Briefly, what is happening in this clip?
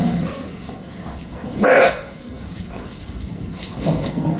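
Cardigan Welsh Corgis barking and yipping in short, separate calls, about seven of them.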